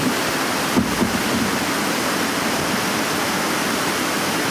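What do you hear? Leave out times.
Whitewater river rapids rushing steadily, a loud even roar of water.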